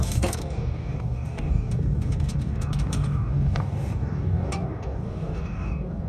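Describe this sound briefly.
Steady low rumble with scattered clicks and one sharp knock late on, from a tintype plate and its holder being handled in a darkroom.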